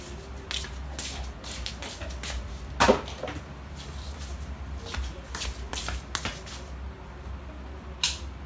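Soft slippers scuffing and stepping on a concrete floor, among short clicks and knocks, the loudest a knock about three seconds in, over a low steady hum.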